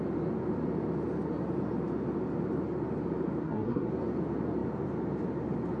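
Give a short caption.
Steady cabin noise of a jet airliner in cruise: the even rush of airflow and turbofan engines, heard from inside the cabin.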